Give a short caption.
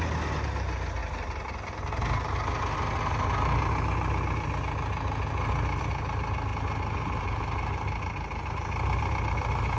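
A mobile crane's diesel engine runs with a steady low rumble.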